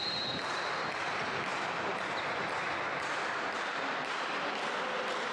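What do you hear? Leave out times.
Steady din of crowd noise and voices in a sports hall during a volleyball match.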